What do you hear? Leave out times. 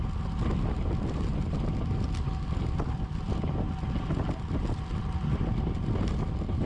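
Steady wind rush and road noise on a bicycle-mounted action camera's microphone while the rider is racing, with a thin steady tone running under it.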